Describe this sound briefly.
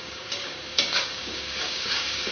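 Metal spatula scraping and clinking against a metal kadai as onion-tomato masala paste with powdered spices and salt is stirred in oil.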